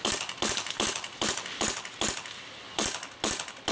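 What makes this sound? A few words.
airsoft gun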